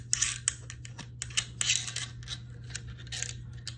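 Metal and plastic parts of a gimbal's phone holder and mounting plate clicking and scraping as they are handled and fitted together, in a few short clusters of clicks. A steady low hum runs underneath.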